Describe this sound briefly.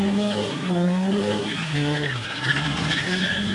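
A car engine held at high revs during spinning.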